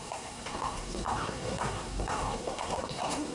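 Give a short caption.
A dog chewing and crunching small baked treats made of poultry sausage, wholemeal flour and egg, in irregular crisp bites.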